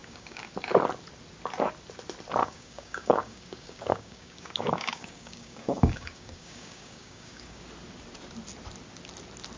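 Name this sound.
gulping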